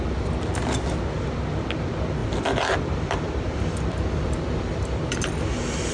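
Knife cutting ham on a cutting board: scattered light clicks and taps, with one short, louder scraping cut about two and a half seconds in, over a steady low background hum.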